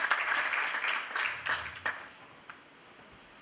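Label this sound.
applause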